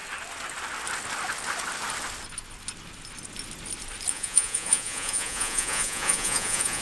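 Sled dog teams running past in harness on packed snow, the dogs barking, over a quick patter of many small ticks that grows louder toward the end.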